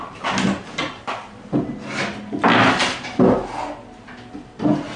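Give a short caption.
Wood scraping and knocking: a long-handled tool dragged and poked among exposed floor joists while loose subfloor boards rub and shift.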